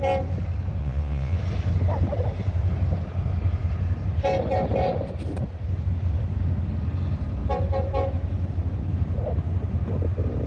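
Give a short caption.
Norfolk Southern diesel freight locomotives passing close by, their engines making a steady deep drone. The drone gives way to the rolling clatter of freight cars.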